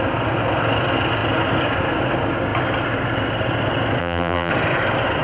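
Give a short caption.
Steady low drone of a departing purse-seine fishing vessel's diesel engines, with a faint constant whine above it.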